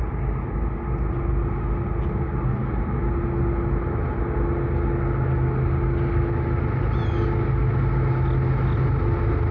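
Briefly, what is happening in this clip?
Freight train approaching and passing.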